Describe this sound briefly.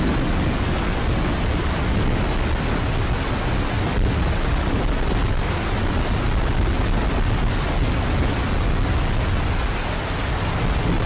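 Heavy rain pouring down on the street and rooftops.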